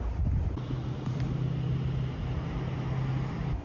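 A low, steady motor hum, like a vehicle engine running, over outdoor background noise. It stops shortly before the end.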